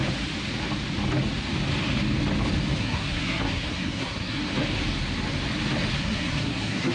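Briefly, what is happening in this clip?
Heavy rain falling on a moving car, heard from inside the cabin over a steady low rumble of engine and tyres on the wet road.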